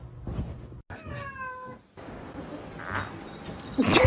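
Domestic cat meowing: one drawn-out meow about half a second in, falling slightly in pitch. A louder, shorter call comes near the end.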